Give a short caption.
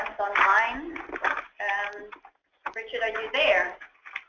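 People talking, not picked up clearly enough to transcribe.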